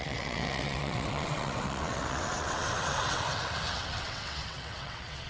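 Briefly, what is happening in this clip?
Jet aircraft passing close by on the airport runway.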